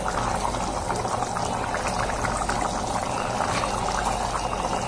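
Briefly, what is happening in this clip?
Spiced biryani liquid bubbling at the boil in an open stainless steel pressure cooker, a steady bubbling with small pops.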